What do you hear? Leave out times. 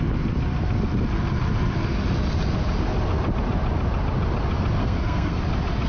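Wind rushing over the microphone of a camera on a mountain bike descending a paved road at speed, a steady loud rush.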